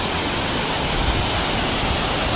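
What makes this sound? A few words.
noise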